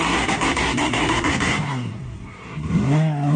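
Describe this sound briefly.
Rock-crawler buggy engines revving hard, their pitch climbing and dropping again and again as they work up the boulders. The sound breaks off suddenly several times between short clips.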